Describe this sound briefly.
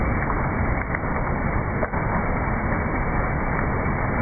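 A food-processing machine running steadily while it discharges a continuous stream of crisp puffed snack pieces, which pour and tumble down a steel chute. The noise is loud and even, with no pauses.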